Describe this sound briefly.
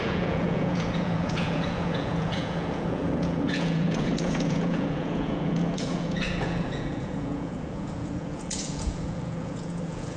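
Bicycle rolling through a reverberant concrete parking garage.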